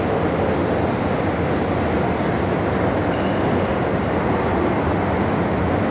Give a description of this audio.
Pedestrian / cycle tunnel under the Schelde in Antwerp. Bicycles, footsteps and the rumble from the escalators at either end. Sony MS mic + DAT recorder